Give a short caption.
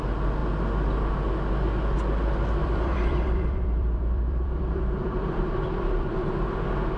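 Road noise inside a moving car: a steady rumble of engine and tyres. Oncoming vehicles pass by briefly a few times.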